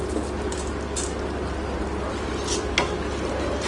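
Ladle stirring rice into masala stock in a steel cooking pot, with a few light clinks of the ladle against the pot, the loudest near the end, over a steady low hum.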